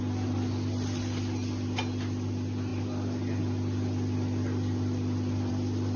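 Oiled aloo paratha frying on a hot cast-iron tawa, a steady sizzle with a tick or two, over a constant low hum.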